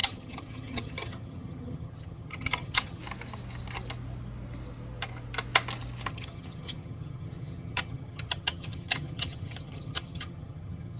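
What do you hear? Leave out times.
Irregular small clicks and taps of a screwdriver and gloved hands on the plastic shell of a Logitech G Pro Wireless mouse as it is unscrewed and opened, over a steady low hum.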